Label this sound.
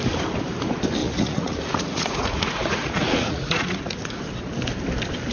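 beach handling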